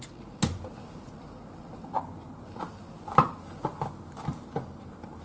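Kitchen knife cutting kabocha squash on a wooden cutting board: irregular short knocks and taps as the blade goes through and meets the board, the loudest about three seconds in.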